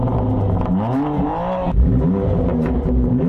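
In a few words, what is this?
car exhaust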